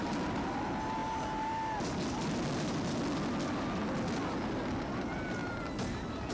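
Fireworks bursting in rapid, continuous volleys, loud and dense, with a few thin whistles rising over the din.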